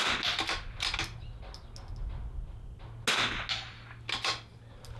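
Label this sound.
rifle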